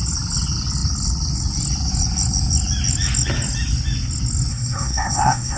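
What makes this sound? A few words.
rooster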